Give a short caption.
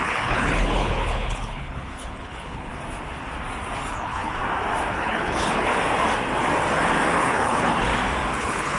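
Street traffic: cars and buses passing close by on a city road.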